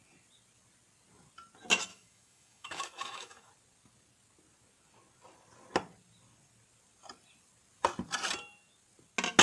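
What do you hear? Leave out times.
Crinkle cutter knocking and scraping against a metal slotted soap-cutting box while a loaf of soap is sliced into bars: about ten separate, irregularly spaced metallic clanks, several with a short ring.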